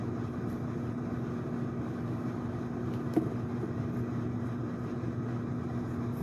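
Steady low hum with a whirring hiss, unchanging throughout, and one faint click about three and a half seconds in.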